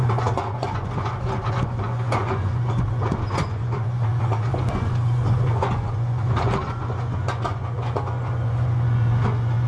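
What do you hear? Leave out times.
Excavator engine running steadily under load, heard from inside the cab as a constant low hum, with irregular knocks and clatter as the bucket digs into and scrapes the soil.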